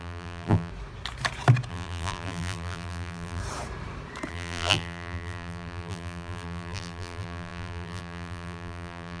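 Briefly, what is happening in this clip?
Cardboard perfume box and its paperboard insert being handled and opened: scattered small taps, scrapes and rustles.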